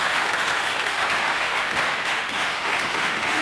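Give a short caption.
Audience applauding in a dense, steady clapping.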